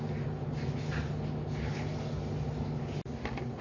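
A low steady hum with soft faint rustles; about three seconds in there is a sudden break, followed by short crisp rustles and clicks of hands handling a cardboard phone box and its paper insert.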